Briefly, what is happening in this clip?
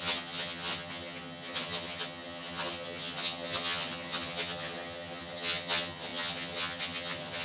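Clear cellophane flower wrapping crinkling and crackling as it is handled and pulled at around a bouquet of roses, in irregular bursts of dense crackles that come in two long spells.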